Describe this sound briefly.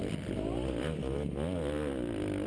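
Motocross bike engine revving loudly.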